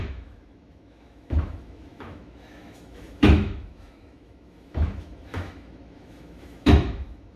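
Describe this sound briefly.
Feet landing on a homemade wooden plyometric box during box jumps.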